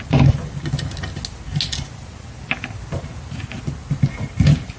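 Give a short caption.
Irregular small clicks and light metal knocks as screws are backed out of a resin vat's metal frame with a hex screwdriver and set down.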